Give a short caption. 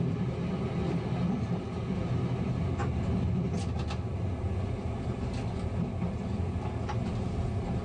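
Class 854 diesel railcar running along the line, heard from its driving cab: a steady low drone and rumble.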